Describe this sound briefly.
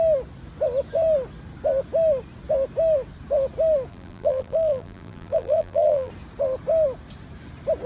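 Turtle dove cooing.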